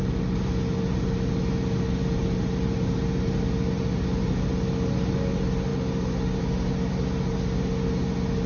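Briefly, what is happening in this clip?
Diesel semi-truck engine idling, heard from inside the cab: a steady low drone with an unchanging hum.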